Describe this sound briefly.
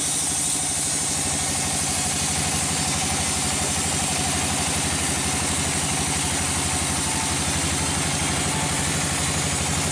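Large band sawmill running and its blade sawing through a log: a steady machine drone under a dense high hiss of cutting.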